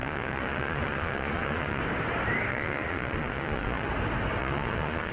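Steady rush of spraying and splashing water from a water play structure's spouts and splash-pad sprays.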